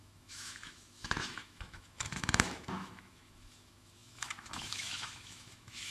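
Glossy magazine pages rustling as they are handled and turned by hand, in several short bursts, with a quick run of ticks about two seconds in.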